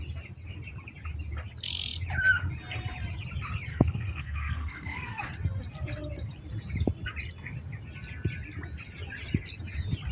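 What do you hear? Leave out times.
Small birds chirping and twittering, with a few sharper high chirps standing out, over a faint low rumble.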